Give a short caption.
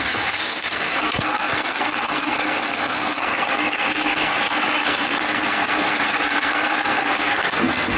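Chicken pieces sizzling and frying in a nonstick pan while a silicone spatula stirs and scrapes them.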